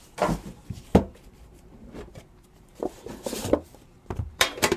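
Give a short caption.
Plastic shrink wrap being torn and crinkled off a sealed trading-card hobby box, with the cardboard box being opened and handled. Several sharp knocks stand out among the crackling.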